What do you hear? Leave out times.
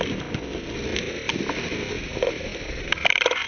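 Pine branches rustling, scraping and snapping against a paraglider pilot and his harness as he sinks through the treetops in a tree landing, with many sharp cracks.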